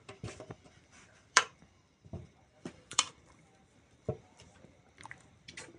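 Boiled potatoes being lifted out of a metal pot of water onto a steel plate: irregular clinks and knocks of a utensil and potatoes against the metal, about half a dozen of them sharp.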